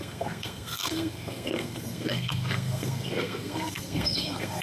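A person chewing a mouthful of raw onion and rice close to the microphone, with crisp crunches and mouth smacks at irregular moments.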